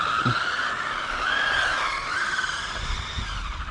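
Whine of a small 1/16-scale brushless RC car's electric motor, its pitch rising and falling as the car speeds up and slows down.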